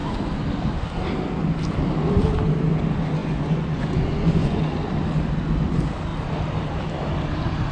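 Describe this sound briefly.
Electric RC speedboat running on 12S batteries, its motor whine rising and falling in pitch with throttle and passes.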